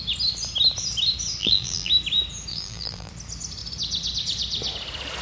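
A songbird singing: a series of short, high chirping notes, then a fast trill from about two and a half seconds in. Near the end the even rush of a shallow stream takes over.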